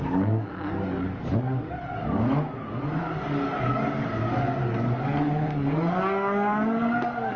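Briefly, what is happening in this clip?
Race car engine revving hard and backing off over and over.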